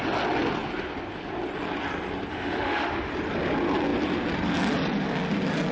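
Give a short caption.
F-15 fighter jet flying overhead.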